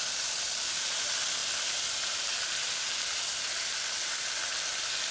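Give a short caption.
Tomato pieces dropped into hot mustard oil with garlic and dried chillies, sizzling in the pan.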